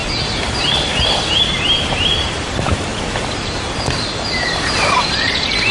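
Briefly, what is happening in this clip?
Small songbirds singing in the forest.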